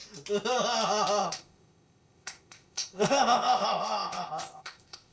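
A woman laughing in rapid, rhythmic ha-ha-ha bursts, with sharp hand claps among them. There are two spells of laughter, each about a second and a half long with a short pause between, and the laughter is the loudest sound; it is laughter-and-clapping therapy.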